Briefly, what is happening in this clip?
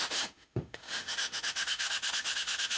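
Sandpaper rubbed by hand over an old hatchet's steel head in quick back-and-forth strokes.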